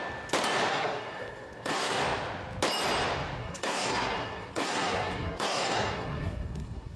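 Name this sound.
pistol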